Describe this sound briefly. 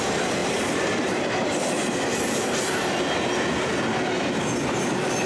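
Double-stack intermodal container cars rolling past, their wheels clattering over the rail joints.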